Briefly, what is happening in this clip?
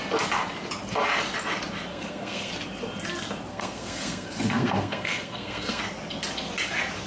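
Scattered light clinks and clicks of cutlery and dishes as people eat, with a few brief, slightly louder knocks.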